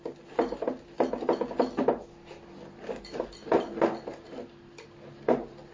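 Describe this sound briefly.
Metal wire whisk beating thick cake batter in a glass bowl.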